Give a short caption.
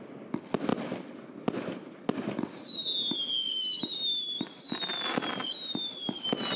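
Hallmark Fireworks' Vanquish firework firing a rapid, continuous volley of shots and bursts.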